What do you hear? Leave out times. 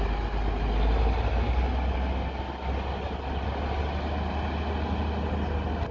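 Caterpillar 14H motor grader's diesel engine running under load as it blades loose sand, a loud, steady low rumble.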